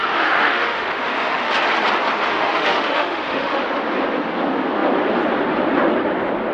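Aermacchi MB-339 jet trainers with their single turbojets flying past, a loud continuous jet noise that slides lower in pitch through the second half as they pass and move away.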